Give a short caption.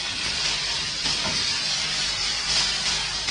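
Cubes of elephant foot yam stir-frying in hot oil in a frying pan: a steady sizzle, with a few short knocks of the spatula against the pan.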